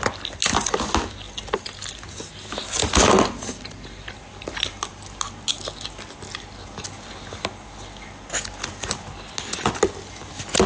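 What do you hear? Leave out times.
A person biting and chewing crispy pork belly (moo krob) close to the phone microphone: scattered sharp crunches.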